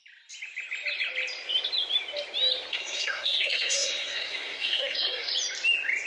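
A chorus of many small birds chirping and trilling together at dawn, with a few short low notes beneath; it fades in about half a second in after silence.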